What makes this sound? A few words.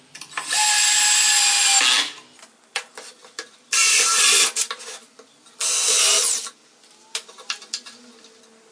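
cordless drill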